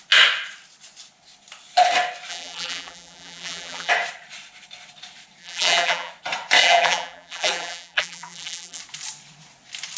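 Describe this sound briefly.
Paint being worked by hand onto a steel chassis frame rail.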